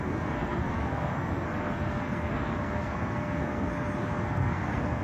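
Steady low background noise outdoors with a faint steady hum, and a single short knock about four and a half seconds in.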